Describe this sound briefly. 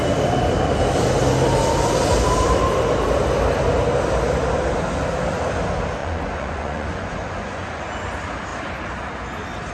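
Electric city tram running.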